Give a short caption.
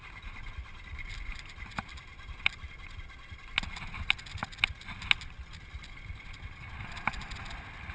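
Flatline downhill mountain bike ridden fast over dirt and gravel: tyres crunching, with frequent sharp knocks and rattles from the chain and suspension, and wind rumble on the microphone.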